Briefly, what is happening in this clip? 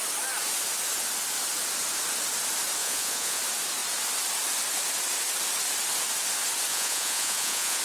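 Ocean surf breaking and washing up a sandy beach: a steady rushing wash that swells and eases gently as the waves come in.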